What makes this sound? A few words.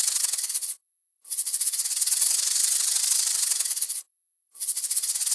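rattlesnake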